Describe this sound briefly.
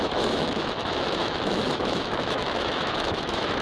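Wind rushing over the microphone of a camera mounted on a moving motorcycle, with the motorcycle running steadily underneath.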